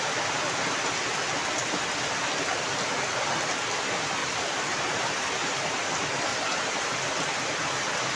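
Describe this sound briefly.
Heavy rain falling steadily onto standing floodwater and garden foliage: an even, unbroken hiss with an occasional louder single drop.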